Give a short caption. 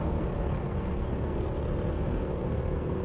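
Go-kart engine running, its pitch climbing as the kart speeds up and falling back several times as it slows, over a constant low rumble.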